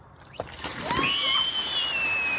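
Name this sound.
rushing water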